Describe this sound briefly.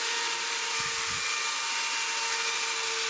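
Parkside PBH 800 A1 800-watt hammer drill running steadily under load while drilling, its motor whine holding one pitch with small steps up and down.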